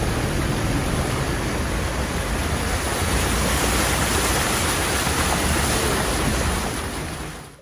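Steady rushing noise of wind and moving floodwater outdoors, with no voices. It fades out near the end.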